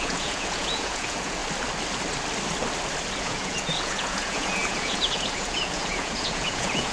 Lithuania, river Sventoji
the spot where river Sventoji meets with river Vyzuona